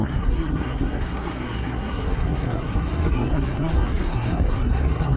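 Motor vehicle on the move: a steady low engine and road rumble.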